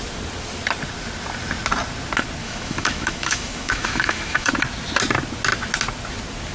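Camera handling noise: about a dozen irregular light clicks and taps, bunched between one and six seconds in, as the camera is picked up and turned around.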